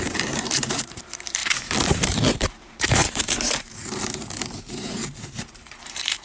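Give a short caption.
Masking tape being peeled off the edges of drawing paper in several separate noisy pulls.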